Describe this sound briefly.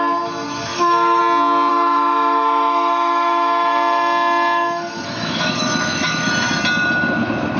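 Diesel switcher locomotive No. 1256 sounds its multi-note horn in several blasts.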